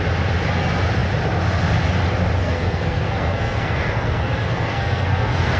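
Steady low engine drone with an even hiss above it, swelling slightly now and then.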